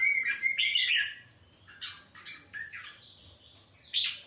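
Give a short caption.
Red-whiskered bulbul singing in its cage.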